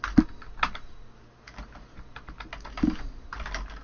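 Typing on a computer keyboard: irregular key clicks, with a couple of heavier thumps among them.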